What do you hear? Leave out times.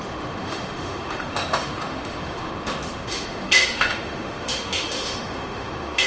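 Scattered light clinks and taps of plating utensils against metal trays and plates.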